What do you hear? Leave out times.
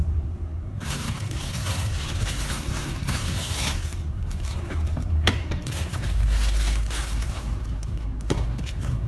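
Thin plastic wrapping crinkling and rustling as it is handled and pulled off a mini chopper's plastic bowl and motor unit.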